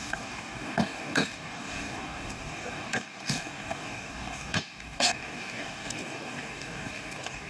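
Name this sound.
cleaver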